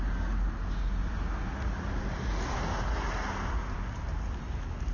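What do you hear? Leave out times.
Two cars passing by on the road, each a swell of tyre and engine noise that rises and fades.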